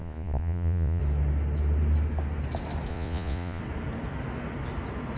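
Small birds chirping faintly here and there, with a short cluster of high chirps about three seconds in. Under them a low rumble swells from about a second in and fades by about three and a half seconds.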